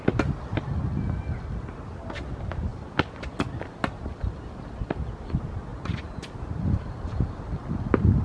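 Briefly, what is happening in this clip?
Tennis being played on a hard court: irregular sharp pops of a racket striking the ball and the ball bouncing, over a low outdoor rumble.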